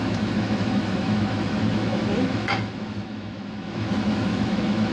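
A single sharp clack of cookware as a frying pan is emptied into a rice-cooker pot, over a steady low appliance hum.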